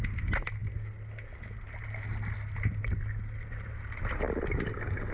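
Underwater sound on a spearfishing dive: a steady low hum with a few sharp clicks, turning into a busier rush of water noise in the last couple of seconds.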